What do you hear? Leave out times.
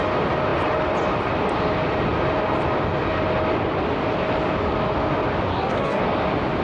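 Boeing 787-9 airliner's jet engines running with a steady, even roar and a faint whine as the plane rolls along the runway for departure.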